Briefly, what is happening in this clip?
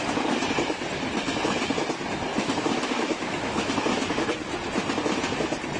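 Passenger train coaches rolling past at close range over a steel truss railway bridge: a loud, continuous rumble of wheels on rails, broken by rapid clacks as the wheels cross the rail joints.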